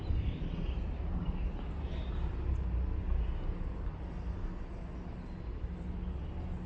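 Outdoor street ambience carried by a steady low engine rumble of nearby road traffic.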